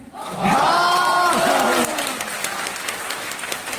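A loud shout from about half a second to two seconds in, followed by audience applause, a patter of many claps.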